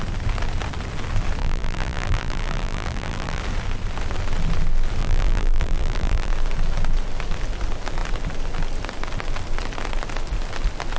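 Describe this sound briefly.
Steady rain falling.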